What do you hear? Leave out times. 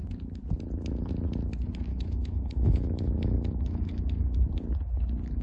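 Domestic cat purring close up, a steady low rumble that swells and eases with its breathing.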